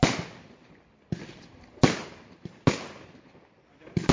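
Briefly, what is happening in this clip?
Aerial fireworks bursting one after another.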